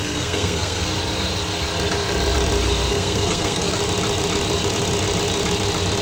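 Industrial straight-stitch sewing machine running steadily with a hum, used with its bobbin case out and needle unthreaded to wind yarn onto a cone; slightly louder about two seconds in.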